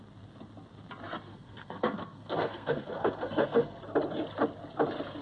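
Irregular knocks, clatter and rustling of objects being handled. Faint at first, then louder and busier from about two seconds in.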